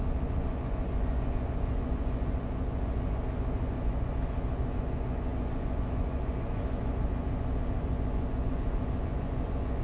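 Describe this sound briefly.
A dhoni's engine running steadily under way, heard from on board: a constant low drone with an unchanging pitch.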